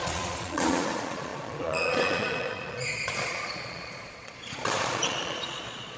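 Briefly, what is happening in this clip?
Badminton rally.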